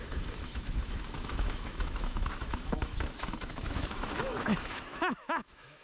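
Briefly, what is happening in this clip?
Mountain bike descending rocky dirt singletrack: tyres rolling over dirt and stones with frequent knocks and rattles from the bike, over a low rumble of wind on the microphone.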